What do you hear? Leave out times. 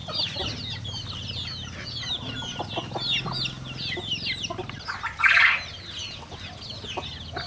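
A flock of chickens calling: a dense stream of short, high-pitched calls.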